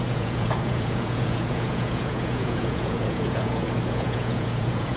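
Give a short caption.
Steady rushing and trickling of water in an indoor diving pool, over a steady low hum.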